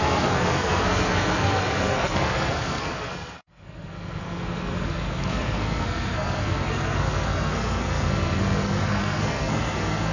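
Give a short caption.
Road traffic: a steady mix of vehicle engines and road noise.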